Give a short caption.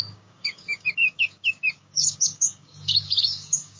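Male crimson sunbird (konin) singing: a fast, high-pitched string of sharp, piercing notes, quick sweeping chirps and rattling trills, delivered in rapid bursts.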